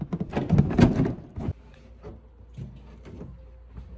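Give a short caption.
Plastic interior trim of a Volkswagen Passat being taken apart by hand: panels and clips clicking, knocking and rattling as they are pried off and handled.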